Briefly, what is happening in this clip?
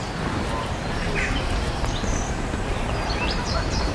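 Outdoor garden ambience.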